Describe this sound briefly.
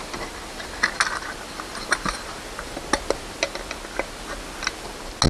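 Small scattered clicks, taps and rustles of hands and a small tool working the wiring loose from a metal table-lamp base.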